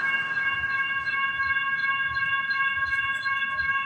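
Railroad crossing warning bell ringing steadily, about three strikes a second, with its ringing tones overlapping from one strike to the next.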